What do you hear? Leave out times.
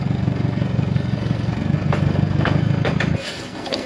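Toyota Hilux ute's engine running steadily.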